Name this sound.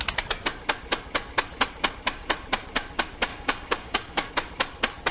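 snowblower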